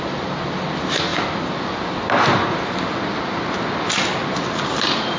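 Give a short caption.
Handling noise from a small box being opened and a battery pulled out: a handful of short, sharp clicks and taps.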